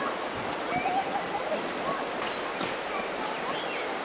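Shallow river water running over rocks in small rapids: a steady, even rush of water, with faint distant voices.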